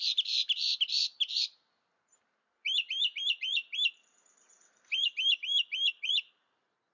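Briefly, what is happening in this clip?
Northern mockingbird singing.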